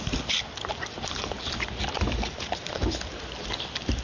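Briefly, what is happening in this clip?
Dogs licking and chewing food scraps off a paper plate: irregular wet smacks and clicks of tongue and mouth against the plate.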